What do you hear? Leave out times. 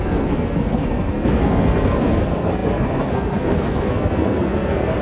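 Freight cars of a mixed freight train rolling past at close range: a steady noise of steel wheels running on the rails.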